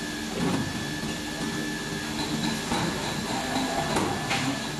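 Plastic hollow sheet extrusion line running: a steady machine hum with a constant high whine, and a few clattering knocks through it, one a little after the start and several in the second half.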